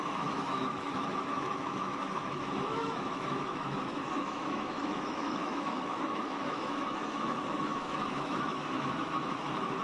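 A steady, even machine-like noise, a continuous rumble and hiss without rhythm or breaks.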